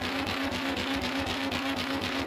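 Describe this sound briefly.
A computer's sound output stuck in a loop.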